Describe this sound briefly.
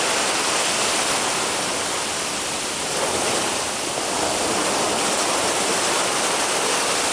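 Small surf waves breaking and washing up a sandy beach in a continuous rush that swells and eases.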